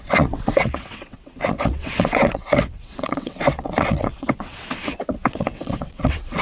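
Kia Cee'd centre armrest lid being rocked back and forth by hand to seat it on its slide: a run of irregular knocks and clicks with rubbing in between.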